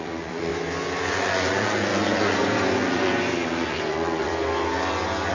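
Several MotoGP racing motorcycles running at high revs together, their engine notes rising and falling in pitch.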